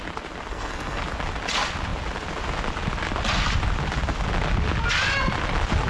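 Four sharp strikes, evenly spaced a little under two seconds apart, over a low rumble that grows louder about halfway through.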